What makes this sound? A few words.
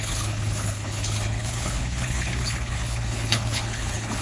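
tractor engine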